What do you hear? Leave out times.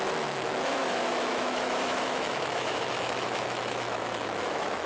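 1953 Porsche special's engine running hard at racing speed, heard from inside the car over loud wind rush, its pitch falling as the car slows for corners and climbing again under acceleration.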